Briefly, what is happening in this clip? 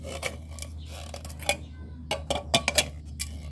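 Pliers clinking and scraping against the torn metal of a cut-open Bosny spray paint can: a run of irregular sharp metallic clicks and scrapes.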